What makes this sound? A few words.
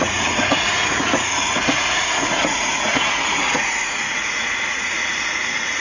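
steam engine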